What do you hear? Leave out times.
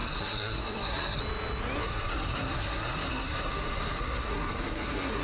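Tower Pro 2408-21 brushless motor spinning a 7x6 propeller on an RC flying wing, a steady whine heard through an onboard key fob camera.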